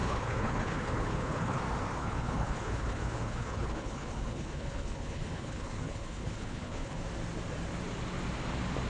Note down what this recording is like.
Tuesday March 10 2020. Walking in the movida district of San Salvario, Turin the first night of closure by law at 6 p.m.of all the public places due to the epidemic of COVID19. Start at 7:31 p.m., end at h. 8:13 p.m. duration of recording 40'45'', The entire path is associated with a synchronized GPS track recorded in the (kml, gpx, kmz) files downloadable here: